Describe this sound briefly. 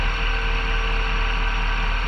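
BMW R1200 GS Adventure motorcycle's boxer-twin engine running steadily under way.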